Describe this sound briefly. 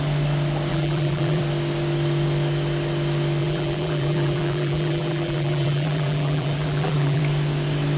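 Steady electrical or mechanical hum: a constant low drone with a fainter higher tone, over an even hiss.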